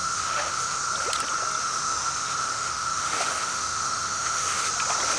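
A dense chorus of Brood V periodical cicadas: a steady, unbroken droning buzz. A few brief water splashes and sloshes come from a hooked carp being played in the shallows.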